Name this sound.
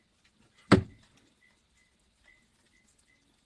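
throwing knife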